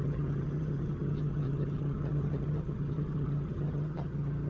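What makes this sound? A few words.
motorcycle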